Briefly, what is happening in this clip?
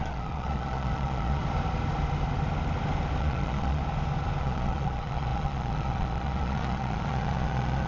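Motorcycle engine running under way with heavy wind noise on the microphone.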